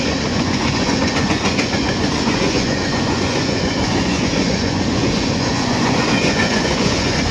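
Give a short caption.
Long CSX freight train of empty coal ash gondola cars rolling past close by at speed. The cars' wheels keep up a loud, steady rumble and clatter, clicking over the rail joints.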